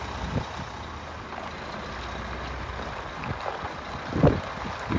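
Concrete mixer truck's diesel engine running as the truck manoeuvres, a steady low hum under a noisy bed, with a few louder low thumps, the loudest about four and a half seconds in.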